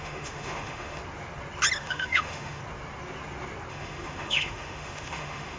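Pet budgerigar chirping: a quick cluster of short, sharp chirps about two seconds in and a single chirp near the end, over a steady low hum.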